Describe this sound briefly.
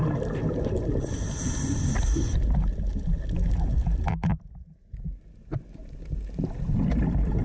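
Underwater recording of a scuba diver's exhaled bubbles.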